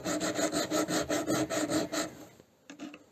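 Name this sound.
metal file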